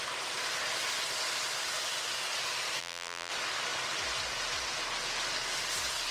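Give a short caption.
Potato fries deep-frying in a pan of hot oil, sizzling steadily and loudly: a fresh batch has just gone into the oil.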